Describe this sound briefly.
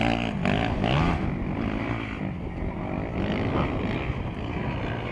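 Enduro motorcycles running on a dirt course.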